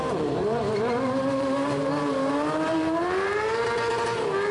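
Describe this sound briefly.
Sport motorcycle engine held at a steady high rev while the rear tyre spins in a smoky burnout.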